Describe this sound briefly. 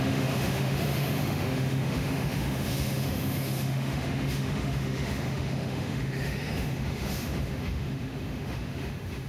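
A CC 206 diesel-electric locomotive passes close, hauling a freight train.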